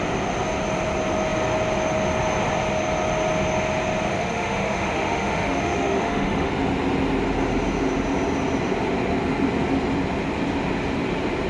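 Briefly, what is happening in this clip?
Tokyo Metro Tozai Line subway train running through a tunnel, heard from inside the passenger car: a steady rumble of wheels on rail.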